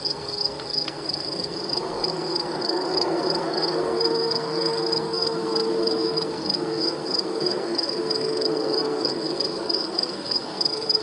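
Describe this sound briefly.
Rapid, steady pulsing trill of crickets or similar field insects.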